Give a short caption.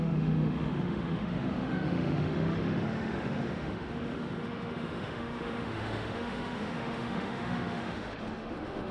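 Farm tractors driving past one after another, their diesel engines running with a steady low drone.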